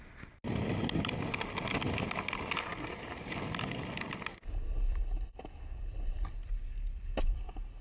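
Skateboard wheels rolling fast over rough asphalt, a dense rumble with small clatters from the board, which cuts off suddenly about four and a half seconds in. Then a lower, steadier rumble of wheels carving a concrete skatepark bowl, with wind buffeting the microphone.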